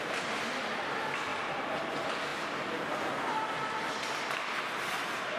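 Ice hockey in play in an arena: a steady scraping of skates on the ice, with occasional sharp clacks of sticks and puck and voices calling across the rink.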